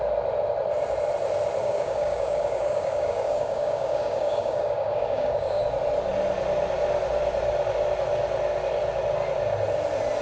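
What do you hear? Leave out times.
Huina 1593 RC excavator's electric motors whirring steadily as it digs, with fainter motor whines wavering in pitch as the boom and bucket move.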